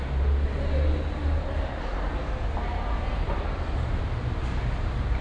Binaural recording of Astoria metro station
recorded with Soundman OKM + Sony D100
sound posted by Katarzyna Trzeciak
11 June 2017, ~14:00